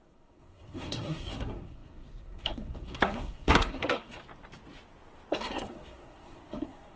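A large house-shaped prop being lifted and carried: a run of knocks, scrapes and rustles, loudest about three to four seconds in, then a few single knocks as it moves away.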